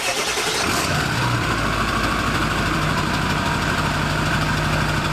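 Ford 7.3 Powerstroke V8 turbo diesel heard at the exhaust tip. It starts up with a loud burst about half a second in, then runs steadily at idle.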